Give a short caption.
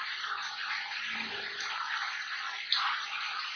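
Close-miked wet chewing and mouth sounds of a person eating fries and a burger.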